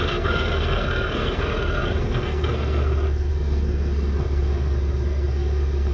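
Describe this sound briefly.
Road and wind noise from a truck's front wheel while driving, a heavy low rumble throughout.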